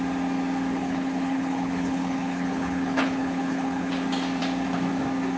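Steady electrical hum from a switched-on amplifier rig, with a few light clicks and knocks about two and a half and three and a half seconds in as a gooseneck microphone is handled and repositioned.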